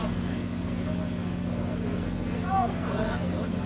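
Scattered, faint voices of people talking over a steady low hum.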